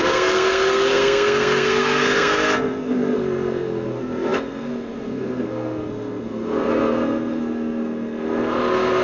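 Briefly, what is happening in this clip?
Aston Martin Vantage GT4's V8 engine heard from inside the race car's cabin, pulling hard with its pitch rising in four loud stretches, dropping back quieter between them as the driver lifts off for corners.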